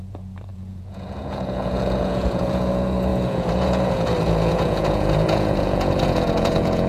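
Ski-Doo snowmobile engine approaching, growing louder from about a second in and then running steadily close by, its pitch wavering a little.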